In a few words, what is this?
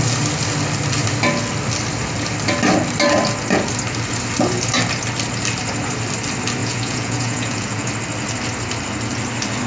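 frying onions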